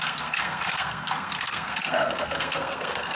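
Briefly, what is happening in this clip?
Battery-powered Let's Go Fishin' toy running: its small motor hums faintly while the plastic gears turning the fish pond click and rattle in a rapid, irregular stream.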